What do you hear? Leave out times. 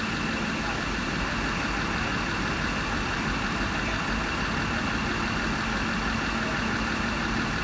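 Diesel engine of a heritage rail motor idling while the railcar stands still: a steady hum with one held low tone and no change in speed.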